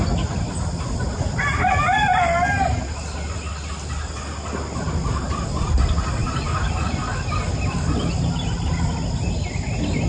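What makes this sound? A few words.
rooster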